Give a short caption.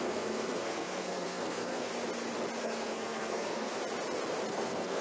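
Honda NC700 motorcycle's parallel-twin engine running steadily at expressway cruising speed, its note buried under loud wind rush and road noise.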